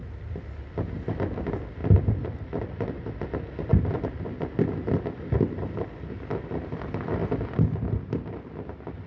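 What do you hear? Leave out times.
Aerial firework shells bursting in quick succession: a continuous rattle of bangs and crackling.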